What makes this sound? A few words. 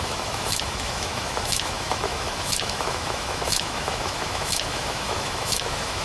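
clock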